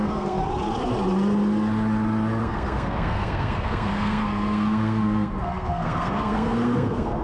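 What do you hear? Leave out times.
Nissan 180SX's SR20 four-cylinder engine revving hard through a drift run.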